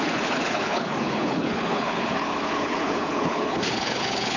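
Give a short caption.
Potatoes clattering as they pour off a harvester chute onto a pile, over running machinery.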